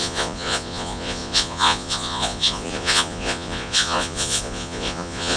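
Crispy fried chicken being bitten and chewed, with a run of short sharp crunches; the loudest crunch comes about three and a half seconds in.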